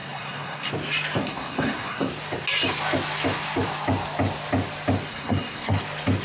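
Metal spoon knocking and scraping against a metal pot while carrot strips are stirred. The strokes come faster from about one and a half seconds in, about three a second near the end, over a steady low hum.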